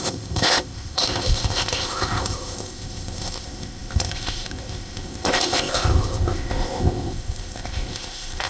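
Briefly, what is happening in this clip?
A metal spoon stirring and scraping rice in an aluminium bowl, with sharp clinks of metal on metal and a few short scraping bursts.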